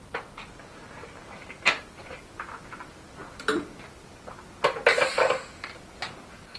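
Scattered light metallic clinks and taps of tools and metal parts being handled, with a louder rattle of clinks a little past the middle.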